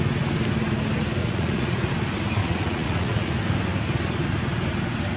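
Steady low hum of a running engine, with a brief high chirp that falls in pitch near the end.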